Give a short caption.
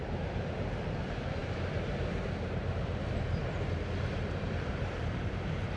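Twin Caterpillar 3512 diesel engines of a loaded inland container motor ship droning steadily as it passes under way, the low hum growing a little louder as the ship comes closest, over a rush of water and wind.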